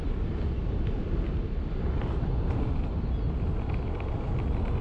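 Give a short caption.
Steady low rumble of wind buffeting the cap-mounted camera's microphone while riding, with many small clicks and rattles scattered through it.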